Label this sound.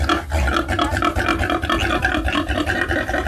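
pig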